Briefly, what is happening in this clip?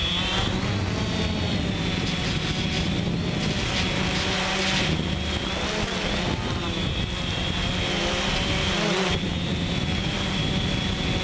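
DJI Phantom quadcopter's electric motors and propellers running in flight, heard from the drone's onboard camera: a steady hum with a high whine, the pitch wavering slightly as the drone manoeuvres.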